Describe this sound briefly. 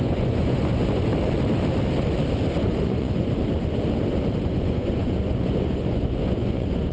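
Suzuki B-King's inline-four engine and the rush of air while riding at speed, a steady loud low rumble.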